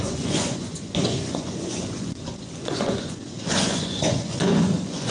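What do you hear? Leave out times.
A metal pan being scrubbed and handled in a kitchen sink: irregular scraping and rubbing.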